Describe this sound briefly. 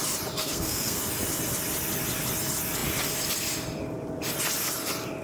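Small handheld electric blower running, blasting caked dirt out of a clogged air-conditioner condenser coil.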